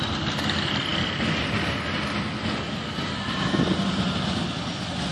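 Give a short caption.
Motorcycle and vehicle engines rumbling in a slow-moving procession, with a steady high-pitched whine above them.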